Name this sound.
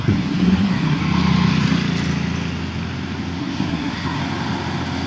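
truck engine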